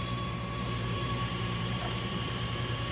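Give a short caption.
Edge belt sander running with a steady hiss, a wooden part pressed against the belt a few times.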